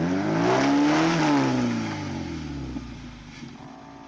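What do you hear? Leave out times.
Suzuki SJ413's 1.3-litre four-cylinder engine revving in repeated bursts, pitch rising and falling as it climbs a steep rocky trail, easing back toward idle between pushes.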